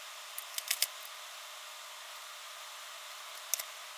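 Small sharp clicks and ticks of hands handling a strip of LED tape and small bench tools: a quick cluster of three about half a second in and another near the end, over a steady faint hiss.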